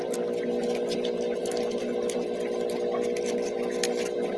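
Paperboard puzzle pieces of a 3D model jet being handled and pressed together by hand, making many small clicks and crinkles over a steady background hum.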